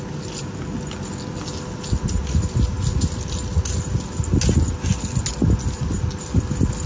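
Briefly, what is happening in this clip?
Light clicking, rattling and pattering as cats and kittens scramble over dirt after a feather wand toy.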